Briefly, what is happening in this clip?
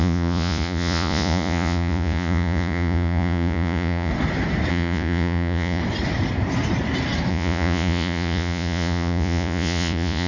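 Long, loaded freight train of covered hopper wagons rolling past: a steady heavy rumble of wheels on rail with clacking over the rail joints and a steady high-pitched ring above it.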